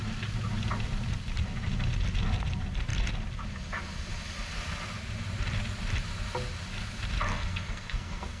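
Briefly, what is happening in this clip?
Wind buffeting the microphone on a sailboat's deck in heavy seas: a low rumble with scattered crackles.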